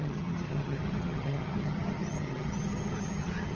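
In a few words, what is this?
outdoor ambience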